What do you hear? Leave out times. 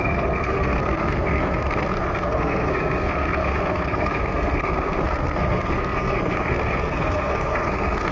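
Steady rush of wind and road noise from riding a bicycle at about 29 km/h, the tyres running on a wet road.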